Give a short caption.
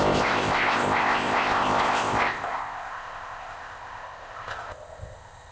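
Two express passenger trains passing at speed on an electrified main line. First an LNER express rushes past in a brief loud swell.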